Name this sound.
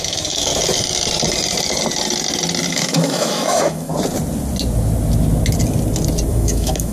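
angle grinder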